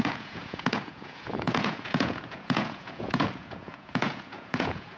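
Fireworks display: aerial shells bursting, about ten sharp bangs at uneven intervals, each with a short echo after it.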